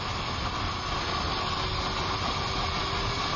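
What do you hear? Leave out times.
Motorcycle engine running at highway cruising speed under a steady rush of wind noise, with a constant hum.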